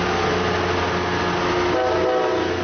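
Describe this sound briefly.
Tri-Rail commuter train's diesel locomotive running steadily with a low hum while the train stands at the platform.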